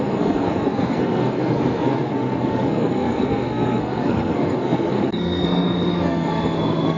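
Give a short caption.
Onboard sound of an RC model airplane in flight: a steady motor whine over a loud rush of wind.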